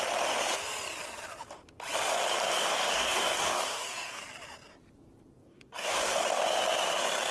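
Craftsman 20V cordless 6-inch pruning chainsaw cutting through a branch about 1.5 to 2 inches thick. Its battery-powered motor and chain run in three bursts, each starting abruptly and winding down over about a second.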